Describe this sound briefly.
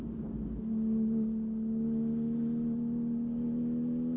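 Porsche Cayman GT4's flat-six with an open exhaust, heard onboard at racing speed.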